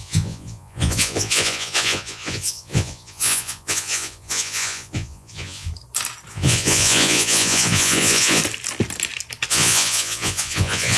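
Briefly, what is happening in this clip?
Small 3D-printed plastic crown pieces clicking and clattering as they are picked through by hand.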